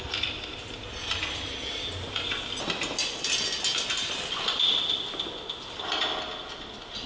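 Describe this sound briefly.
Irregular metallic clinking and rattling, like small metal pieces knocked and shaken together.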